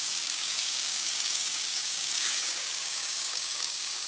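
Hot oil sizzling steadily in a countertop deep fryer as cornmeal-and-flour-coated hog testicles (hog fries) finish frying.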